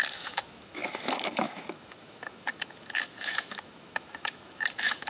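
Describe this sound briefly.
12-gauge shells being thumbed one by one into a Remington 870 pump shotgun's tube magazine.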